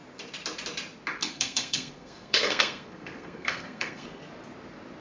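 Metal clicks and clanks of hands working on a stopped generator engine's fittings and throttle lever: a quick run of small clicks, one louder clatter, then two single knocks. The engine is not running yet.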